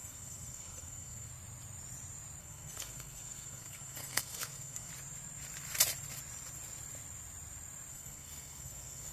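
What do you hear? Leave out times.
Steady high-pitched insect drone, with soft rustling of dry leaves and twigs as hands work in the leaf litter.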